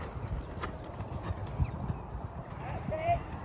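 Hoofbeats of a horse cantering on an outdoor arena surface, a run of soft, uneven thuds.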